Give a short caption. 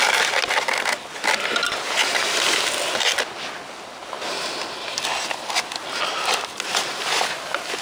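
Hands fitting a LiPo battery into the foam nose of a radio-controlled Twin Otter.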